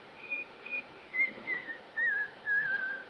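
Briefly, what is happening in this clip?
A man whistling a short tune: a run of about ten brief notes that step downward in pitch, some with a slight warble.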